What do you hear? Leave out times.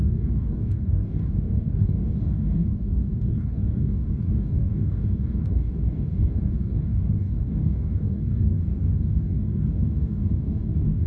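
Cabin noise inside a Boeing 777-300ER on approach: a steady low rumble of airflow and its GE90 engines.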